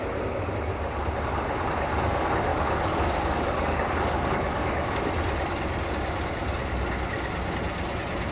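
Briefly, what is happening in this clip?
Diesel-electric locomotive of class 060-DA (LDE2100), its Sulzer engine running with a steady low rumble.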